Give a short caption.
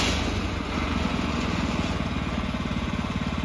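Gasoline engine of a Woodland Mills HM126 portable bandsaw mill, running at high speed with the band blade sawing through the log.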